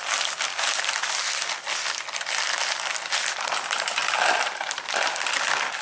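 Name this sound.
plastic bag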